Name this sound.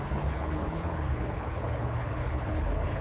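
background rumble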